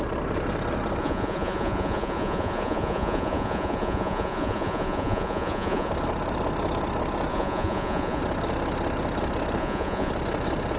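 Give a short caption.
Detroit Diesel Series 60 EGR inline-six diesel of an MCI D4500 coach idling steadily.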